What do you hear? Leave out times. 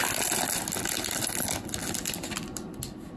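A plastic instant-noodle topping sachet crinkling as it is torn open and its dried contents are shaken out over the cup.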